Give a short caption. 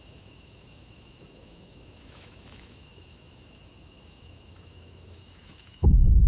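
Steady chorus of crickets and other insects, with a few faint soft footfalls on sand.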